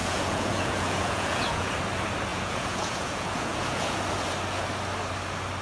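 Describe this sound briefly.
Steady rush of ocean surf with low waves breaking, with some wind on the microphone.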